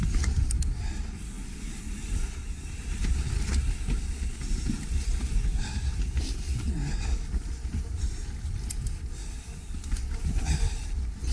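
Mountain bike riding fast down a dirt trail: wind buffeting the microphone over the rumble of tyres on dirt, with scattered sharp clicks and clatters from the bike.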